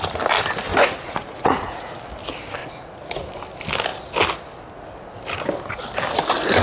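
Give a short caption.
Rustling, scraping and crinkling of a monitor's foam wrapping and its cardboard box as the wrapped monitor is lifted out and laid down.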